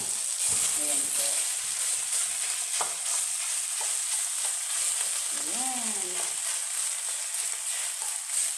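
Marinated thin-sliced beef sizzling in hot olive oil in a wok, a steady hiss, while a wooden spatula stirs it, knocking against the pan a couple of times near the start.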